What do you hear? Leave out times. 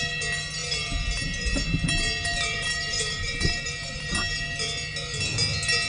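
Cowbells ringing irregularly: several bells of different pitches clanking together.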